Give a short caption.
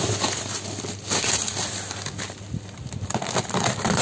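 Plastic bubble wrap crinkling and crackling as it is pulled off a cardboard box, in irregular bursts with a few louder rustles.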